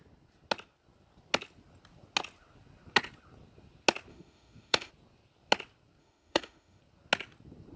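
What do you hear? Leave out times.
Renegade large fixed-blade knife chopping into a standing sapling trunk.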